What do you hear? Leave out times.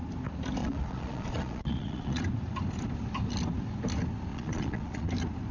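Steel hand tools clinking and a socket wrench working on bolts under a car.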